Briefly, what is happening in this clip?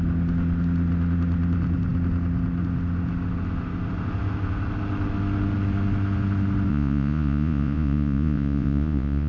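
Motorcycle engine running steadily at road speed, heard from on board the bike.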